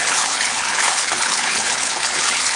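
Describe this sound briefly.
Steady sizzling hiss of the thickened chilli paneer sauce in the hot pan.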